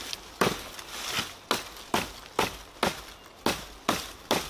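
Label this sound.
hatchet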